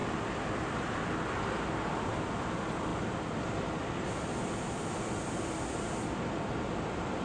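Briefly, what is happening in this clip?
Steady road traffic passing close by on a road bridge.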